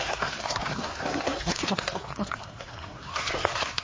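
Water splashing as a hooked rainbow trout thrashes at the surface while being landed. A quick run of splashes starts suddenly, eases briefly, then picks up again before stopping.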